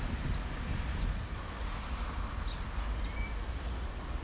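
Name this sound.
freight train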